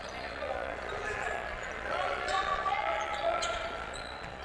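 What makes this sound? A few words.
basketball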